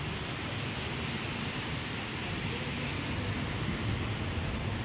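Steady traffic noise from wet, flooded streets: an even rushing hiss with a low rumble underneath.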